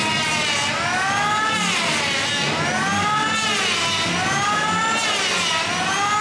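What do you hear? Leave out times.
A siren wailing.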